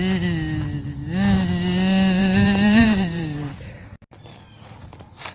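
Fly-like buzzing, a steady drone that wavers a little in pitch, which stops about three and a half seconds in; after it only faint background sound with a few soft clicks is left.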